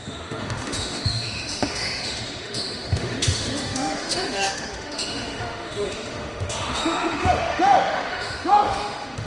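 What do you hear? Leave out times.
Basketball bouncing on a hardwood gym floor during play, with short sharp knocks and voices of players and spectators echoing in a large hall.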